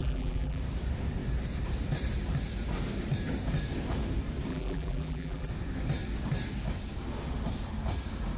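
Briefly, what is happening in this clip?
Open box wagons of an engineering train rolling past, their wheels clicking over the rail joints with a high wheel squeal.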